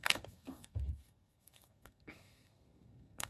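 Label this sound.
card pack wrapper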